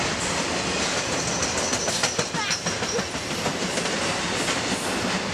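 Intermodal freight train of truck trailers on flatcars rolling past close by: a steady, loud rumble of the cars, with wheels clacking over rail joints.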